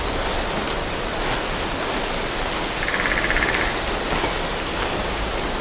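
Steady hiss of outdoor forest ambience, with a brief high trill about two and a half seconds in.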